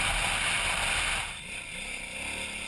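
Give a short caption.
KTM 990 Adventure's V-twin engine running under way, heard through a helmet-mounted camera with heavy wind rushing over the microphone.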